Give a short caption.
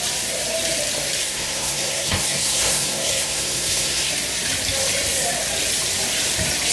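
Kitchen tap running steadily into an aluminium pot of raw chicken in the sink as the pieces are washed by hand.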